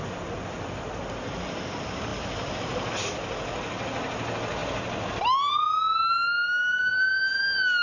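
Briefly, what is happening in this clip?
2012 Sutphen pumper fire engine running as it pulls out.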